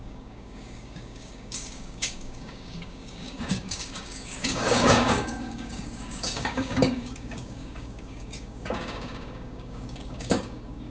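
Metal pots, pans and wire shelving knocking and scraping as a monitor lizard climbs over them: a few separate clinks, a busier run of clattering and scraping from about three and a half to six and a half seconds in, then two more knocks, the last sharp one near the end.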